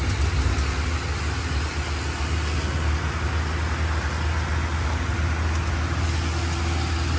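Engine of a small tourist road train running steadily while riding, heard as a continuous low hum.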